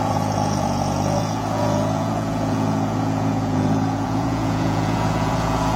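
Kubota 21 hp mini tractor's diesel engine running steadily under load while it drives a rotavator puddling a flooded paddy field. Near the end the engine note sags briefly and then picks back up.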